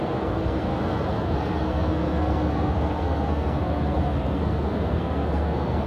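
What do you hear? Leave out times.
Steady rumble and hiss of highway traffic heard from a hot air balloon high above it.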